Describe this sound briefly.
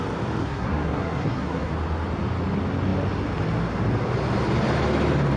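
City road traffic: a steady rumble of passing motor vehicles.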